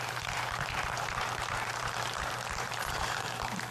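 Scattered applause from a church congregation, faint and irregular.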